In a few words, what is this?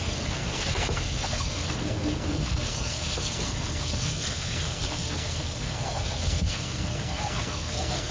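faucet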